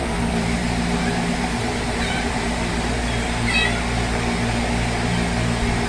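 Kittens mewing: a faint, short, high-pitched mew about two seconds in and a clearer one about three and a half seconds in, over a steady low hum.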